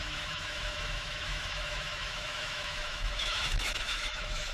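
Vehicle running at speed, a steady rush of road and wind noise with a steady hum. About three seconds in, a sudden loud burst of noise with a sharp knock breaks in.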